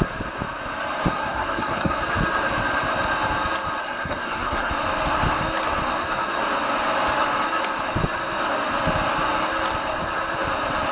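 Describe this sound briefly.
Metal shaper running steadily, its cutting tool taking flattening passes across a metal table top, with scattered sharp clicks throughout.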